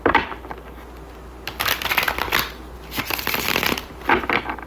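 A deck of tarot cards being shuffled by hand: a couple of sharp taps near the start, two longer rustling passes through the middle, then several quick taps of the cards against each other.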